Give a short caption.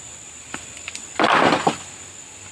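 Blade hacking the nodes off bamboo poles.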